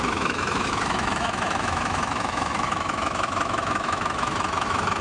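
Engine of a JAC refrigerated light truck running steadily as the truck drives past and turns in.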